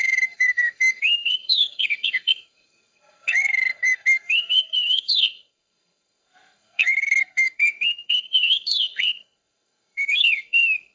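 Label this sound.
thrush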